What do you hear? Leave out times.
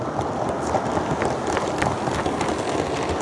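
Model train running along layout track: a steady rumble with wheels clicking over the rail joints.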